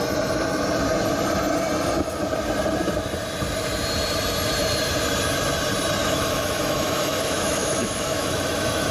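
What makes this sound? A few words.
car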